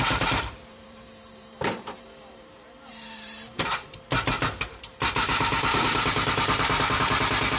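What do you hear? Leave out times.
Hydraulic breaker on a remote-controlled demolition robot's arm hammering a concrete floor.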